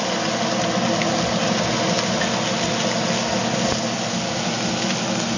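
Bacon-wrapped plantain sizzling in a hot cast-iron skillet, a steady frying hiss over a constant low hum.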